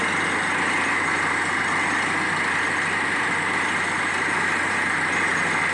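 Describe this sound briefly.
Truck-mounted borewell drilling rig running loud and steady as it drills, its machinery droning evenly with no change.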